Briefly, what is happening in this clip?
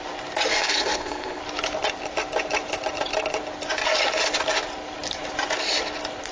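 Scattered light clicks, taps and knocks of plastic and metal parts being handled and fitted together as a small microscope stand is assembled: a metal rail, bracket and plastic base. The clicks come singly and in short clusters.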